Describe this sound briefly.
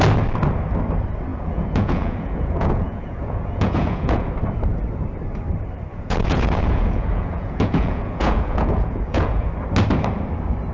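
Aerial firework shells of a large festive salute bursting overhead: a rapid, irregular run of booms over a constant deep rumble.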